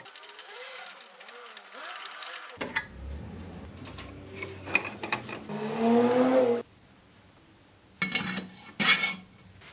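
Light metal-on-metal scraping as a steel bolt is turned by hand in a nut welded to a small square steel tube held in a bench vise. This is followed by louder metal handling and a rising squeal of steel rubbing on steel as the tube is worked loose from the vise jaws. Two short knocks of metal come near the end.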